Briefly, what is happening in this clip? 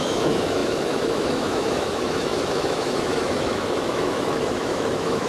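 Steady rushing hum of distant jet airliner engines running, with no change in level.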